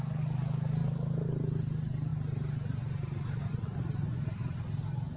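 A motor vehicle engine running steadily with a low, even hum, swelling slightly about half a second in.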